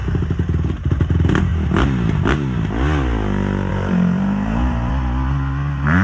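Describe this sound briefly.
Small dirt bike engine running and revving, its pitch rising and falling as it rides past.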